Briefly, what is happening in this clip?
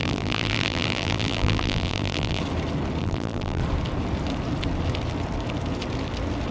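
Steady rushing, crackly noise of moving along a gravel-strewn road, likely tyre noise and wind on the microphone.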